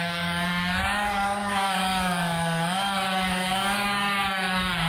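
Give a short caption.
Gas chainsaw cutting a standing tree. The engine runs continuously, its pitch dropping and recovering again and again as the chain works through the wood.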